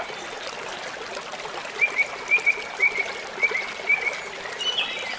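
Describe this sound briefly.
Bird calls over a steady background hiss.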